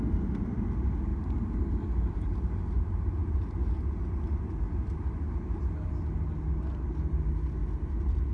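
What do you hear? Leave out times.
Cabin noise of a Boeing 737 rolling along the runway.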